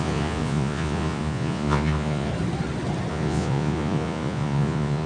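Steady low rumble of road traffic, with a couple of faint clicks.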